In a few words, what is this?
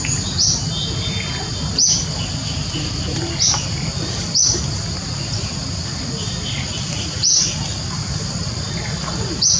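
bird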